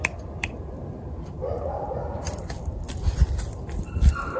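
Standard poodle chewing a treat: faint scattered crunching clicks, with a couple of soft low thumps in the second half.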